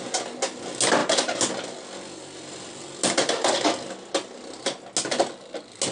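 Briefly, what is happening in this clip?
Two Beyblade X spinning tops battling in a plastic stadium: a Dran Sword attack combo against a defence combo on a Gear Needle bit.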